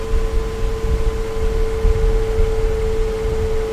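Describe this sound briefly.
A steady hum.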